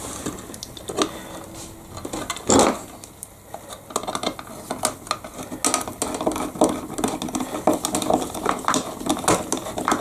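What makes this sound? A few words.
drill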